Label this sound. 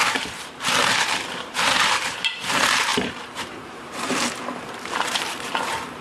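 cabbage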